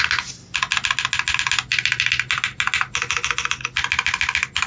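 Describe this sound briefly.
Fast typing on a Boop Redux custom mechanical keyboard with an aluminum plate, factory-lubed Neo White switches and Keykobo Vibrato keycaps, built with no foam inside. The keystrokes are clacky, leaning to the deeper side.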